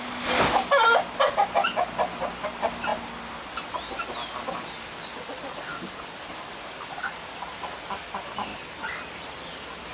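Poultry clucking: a quick run of short clucks about half a second in, loudest at first and fading out over two or three seconds, followed by faint, scattered high chirps.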